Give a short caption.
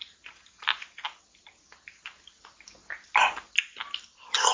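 Close-miked wet eating sounds of soft fruit jelly and pudding: irregular slurps, squishes and lip smacks.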